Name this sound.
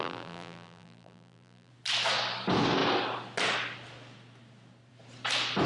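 thud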